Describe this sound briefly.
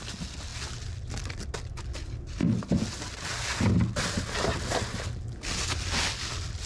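Bubble wrap and plastic packaging crinkling as new ignition coil packs are unwrapped by hand, with scattered knocks of hard parts set down on a tabletop.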